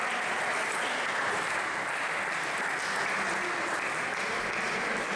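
An even rushing noise from a busy indoor table tennis hall, with faint clicks of table tennis balls from play at the tables.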